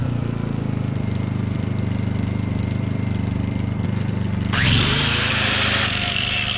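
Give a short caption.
Honda portable generator started and running steadily.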